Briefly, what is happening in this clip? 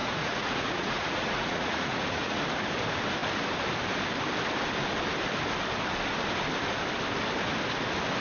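River rapids rushing steadily over rocks: a constant, even wash of whitewater.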